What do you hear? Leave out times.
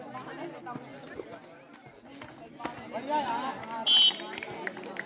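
Voices and chatter around a volleyball court, cut by two short referee whistle blasts.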